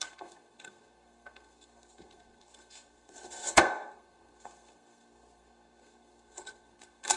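Chef's knife chopping through tough horseradish root and knocking down onto a wooden cutting board: a sharp knock about three and a half seconds in, the loudest sound, and another about six and a half seconds in, with light taps and shuffling of roots on the board between.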